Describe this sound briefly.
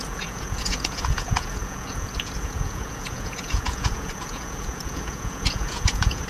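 Eating by hand from a paper plate: fingers mixing rice and curry on the plate and mouth chewing, heard as scattered small clicks and wet smacks. A faint steady high whine lies under it.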